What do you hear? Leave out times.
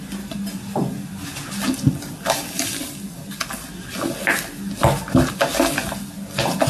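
A silicone spatula folding thick egg-yolk custard into whipped mascarpone in a glass bowl. Soft wet stirring sounds come with many irregular taps and scrapes of the spatula against the glass.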